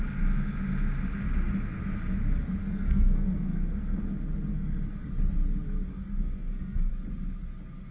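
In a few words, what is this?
plow truck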